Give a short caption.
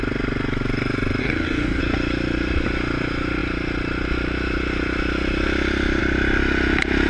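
Yamaha Raptor 700 ATV's single-cylinder four-stroke engine running as it is ridden over sand, the revs rising and falling with the throttle.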